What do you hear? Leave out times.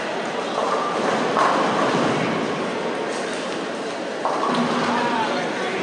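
Bowling alley din: pins crashing on the lanes.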